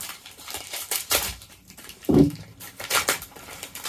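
Packaging of deli cheese being handled and opened by hand, with irregular crinkling and tearing.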